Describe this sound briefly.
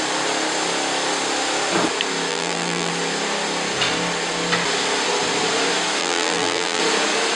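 Backpack disinfectant sprayer running: a steady hiss of spray from the wand.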